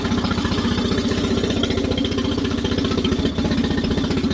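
Mercury four-stroke outboard motor idling steadily at about 840 rpm, running smoothly just after its annual service.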